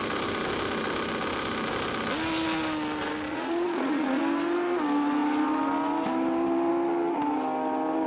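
Two wheelie-bar drag-racing motorcycles held at high revs on the start line, launching about one and a half seconds in and accelerating hard down the strip. The engine pitch climbs and drops sharply at each quick upshift, several times over.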